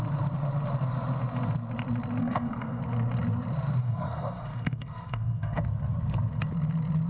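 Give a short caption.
Mountain bike rolling fast on pavement: knobby tyres hum over a rushing noise.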